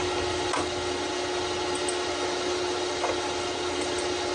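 Steady background hum with one sharp mouse click about a second in, and a fainter click later.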